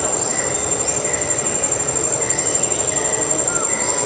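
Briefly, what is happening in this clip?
Insects trilling in the forest: a steady high-pitched buzz.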